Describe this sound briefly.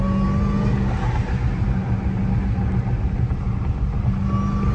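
Dodge Hellcat's supercharged V8 running while driving, a steady low rumble with road noise, its pitch stepping up and down as engine speed changes.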